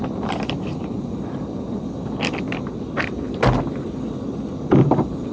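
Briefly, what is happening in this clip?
Gas canister camping stove burning steadily under a metal pan, with the rustle of a plastic bag of frozen vegetables and a few sharp knocks on the pan.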